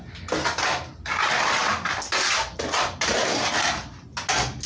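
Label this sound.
plastering trowel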